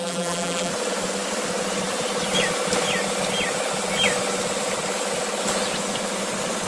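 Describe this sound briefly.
A small generator turned by water runs with a steady buzzing hum.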